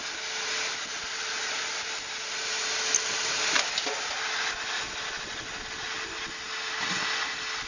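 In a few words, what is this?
shop vacuum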